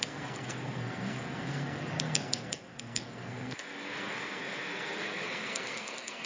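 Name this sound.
hammer and chisel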